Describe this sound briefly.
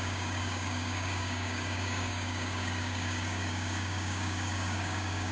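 Amphibex amphibious icebreaker's engine running steadily while the boat pushes broken ice downstream, a constant loud low hum with a fainter tone above it.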